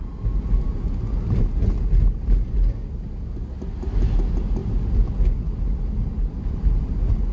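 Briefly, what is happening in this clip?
A car being driven, heard from inside the cabin: a steady low rumble of engine and tyre noise.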